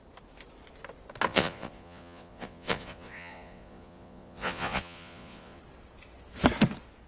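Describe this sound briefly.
Irregular clunks and knocks of things being moved about in a car's open boot, with a few sharper knocks standing out.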